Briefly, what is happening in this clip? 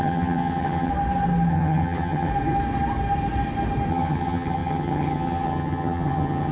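Inside the cabin of a C651 metro train: a steady running rumble.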